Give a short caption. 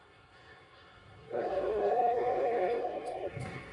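Steam locomotive's whistle blowing for a grade crossing: a chord of several steady notes, sounded as three long blasts, two short toots and a last long blast that carries on.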